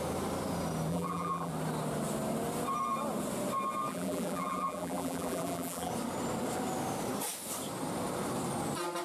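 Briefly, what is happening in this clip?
Diesel engines of heavy Hino dump trucks labouring up a steep hairpin climb, their pitch rising and falling as they pull through the bend.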